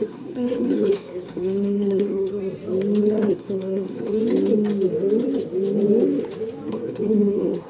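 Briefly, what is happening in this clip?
A loft full of domestic pigeons cooing continuously, many birds overlapping in a dense, rolling chorus of low coos.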